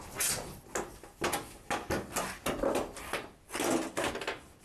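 Thin sheet-metal duct seam being worked together by hand: a string of irregular metallic clicks, scrapes and snaps as the pre-bent edges of 7-inch round rigid duct are pushed to slide into each other.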